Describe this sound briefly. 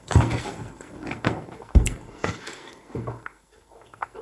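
A person eating: quiet, scattered chewing and mouth sounds.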